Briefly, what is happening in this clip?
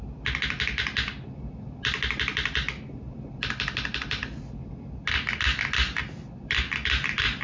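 Mechanical keyboard typing: a GAS67 with PE foam mod, lubed KTT Red Wine linear switches on 48g springs and GMK Arctic clone OEM-profile keycaps.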